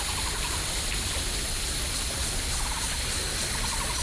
Trail, Stream, Cicadas, Frogs calling, Sony PCM D50 + Soundman OKM II
新北市 (New Taipei City), 中華民國